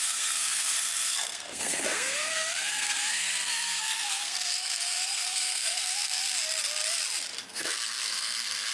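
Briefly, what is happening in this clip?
Die grinder running an abrasive stone against the valve seat and bowl of an aluminium cylinder head, blending out the marks left by the carbide burr. Its steady whine sags and recovers as the stone bears on the metal.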